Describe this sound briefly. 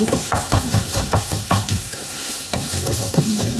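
Wooden spatula stirring and scraping onions and ginger-garlic paste frying in oil in an aluminium pressure cooker, with many quick knocks against the pot over a steady sizzle. The paste is being fried until its raw smell cooks off, before the spice powders go in.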